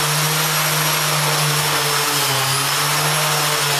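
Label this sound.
angle grinder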